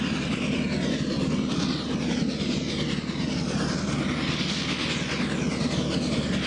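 A 2 ft 6 in gauge sugar-mill steam locomotive working hard up a bank, its exhaust beating fast and loud. A multi-tone whistle blast cuts off just after the start.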